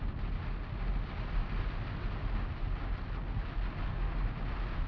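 Steady rush of rain and tyre spray, heard from inside the cabin of a car driving on a soaked road, over a low rumble of road noise.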